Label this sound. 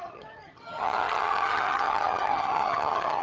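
baseball bat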